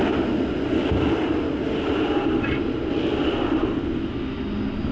Sound effects > Vehicles
Tram00079342TramPassingBy
Audio of a tram passing nearby. Recording was taken during winter. Recorded at Tampere, Hervanta. The recording was done using the Rode VideoMic.
winter, tram, vehicle, tramway, field-recording, city, transportation